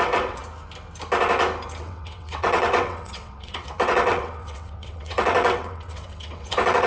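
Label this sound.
hydraulic press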